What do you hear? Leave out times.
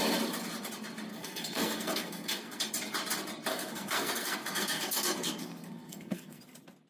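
Steel greenhouse frame strips clinking and scraping as they are handled, and a screw being turned into the joint with a screwdriver: a run of small metallic clicks and rattles.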